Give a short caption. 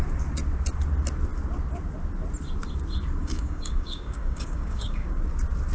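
Small birds at a feeder tapping and pecking.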